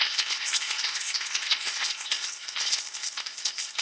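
Shredded cabbage and green capsicum sizzling as they are stir-fried in a steel kadai, with a metal spatula scraping and clicking against the pan in quick, irregular strokes.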